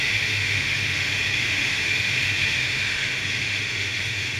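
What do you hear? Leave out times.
Snowmobile running along a trail, heard from on board: a steady engine drone under a strong high hiss, its pitch drifting gently up and down with the throttle.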